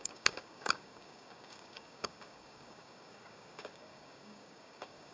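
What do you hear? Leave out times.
A handful of irregular sharp clicks and ticks.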